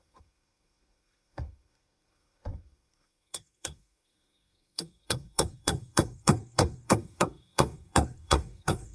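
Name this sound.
hatchet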